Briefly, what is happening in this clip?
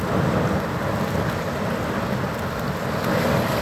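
Wind gusting on the microphone over a steady rush of harbour water, with a faint steady hum underneath.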